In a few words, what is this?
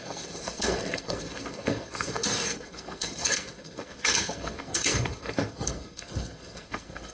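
spoon and pot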